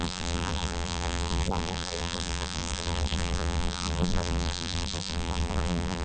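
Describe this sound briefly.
Papillon dog biting and chewing watermelon, close-miked: irregular crunchy bites and chewing.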